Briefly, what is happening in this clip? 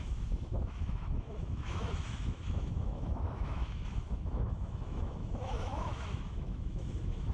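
Wind buffeting the microphone of a pole-mounted action camera during a downhill ski run, with repeated bursts of hissing scrape from skis carving on snow.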